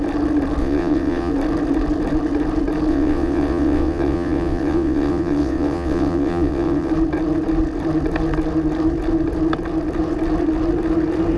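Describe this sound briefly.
Bicycle rolling along a tarmac path, heard from a camera mounted low on its frame: a steady hum that rises slowly in pitch as the bike gathers speed, over constant wind noise on the microphone.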